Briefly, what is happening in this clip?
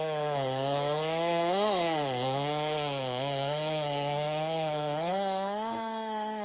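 Large chainsaw cutting into a redwood trunk, its engine pitch wavering up and down as the bar bogs and frees in the wood.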